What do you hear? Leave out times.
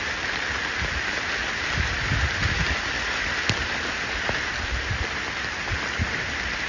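Steady rain falling on wet pavement and puddles beside snowbanks, an even hiss.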